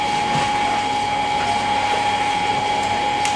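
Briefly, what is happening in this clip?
A steady machine hum holding one constant tone, with a few faint ticks and rustles.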